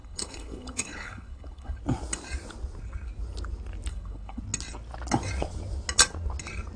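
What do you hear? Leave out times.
Metal fork clinking and scraping against a plate as food is scooped up, a run of scattered sharp clicks.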